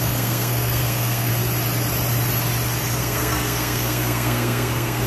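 Steady low hum with an even hiss over it, the constant running noise of the fish store's equipment; nothing starts or stops.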